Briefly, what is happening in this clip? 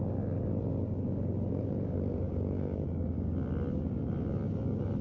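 Motorcycle engines running under way in a group ride, with the rider's own bike loud and steady.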